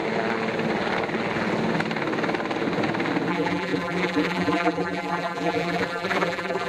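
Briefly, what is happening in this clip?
Helicopter hovering and flying with a chairlift tower section slung beneath it on a long line, its rotor and engine running steadily.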